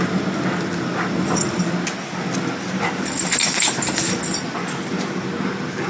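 Two dogs playing and scuffling, with a brief burst of metallic jingling, like collar tags, about three and a half seconds in.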